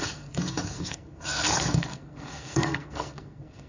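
Wooden chopsticks mixing raw pork bones with salt, seasoning and oil in a nonstick pot: irregular soft scrapes and squelches with a few light clicks of the sticks against bone and pot, as the seasoning is worked in.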